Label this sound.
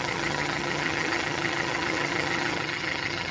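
engine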